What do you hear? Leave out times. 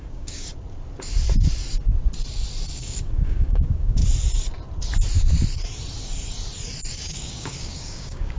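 Aerosol spray paint cans hissing in repeated bursts of varying length with short gaps between, the tone of some bursts wavering, mixed with a few dull low thumps.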